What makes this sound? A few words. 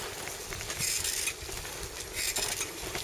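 boat engine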